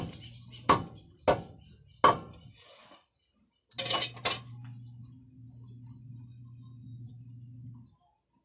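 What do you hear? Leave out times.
Large kitchen knife chopping through a grouper on a wooden chopping board.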